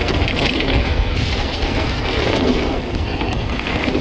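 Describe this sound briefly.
Mountain bike riding fast down a rough forest singletrack, heard from the bike itself: a steady low rumble of wind buffeting the microphone and tyres rolling over dirt, with many small clicks and rattles from the bike bouncing over stones and roots.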